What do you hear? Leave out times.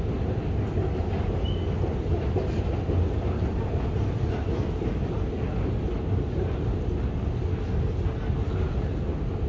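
A steady low rumble that stays even throughout, with no distinct events.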